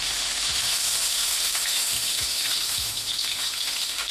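Flour-coated chicken fillet deep-frying in hot oil in a wok: a steady crackling sizzle.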